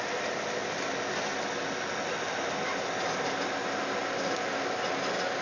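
Sightseeing flower train running steadily, heard from aboard: an even hum and rumble of its motor and wheels.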